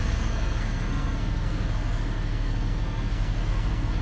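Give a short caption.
Heavy truck's diesel engine running steadily, heard from inside the cab, with an even low hum and no change in pitch.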